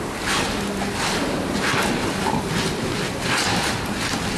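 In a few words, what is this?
footsteps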